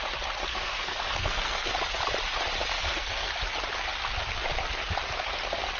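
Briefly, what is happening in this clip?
Water gushing steadily from a pump-fed plastic outlet pipe and splashing onto a concrete slab, with a spattering of small splashes.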